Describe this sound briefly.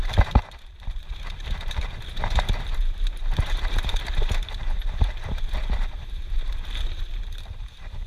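Mountain bike rolling fast down a dirt singletrack: knobby tyres rumbling over the ground and the bike rattling and clattering over roots and rocks, with sharp knocks from hard bumps.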